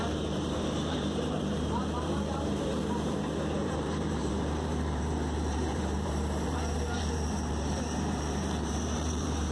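Electric multiple-unit suburban train running through the yard, heard from its open doorway: a steady low electric hum over a constant rumble of the moving train.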